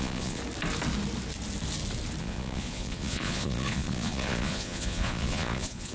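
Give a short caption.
Wet reformed gym chalk being crushed and worked by hand: a soft, fizzing crackle with many small crunches and a few sharper snaps.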